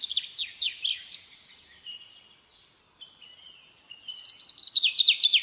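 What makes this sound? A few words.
bird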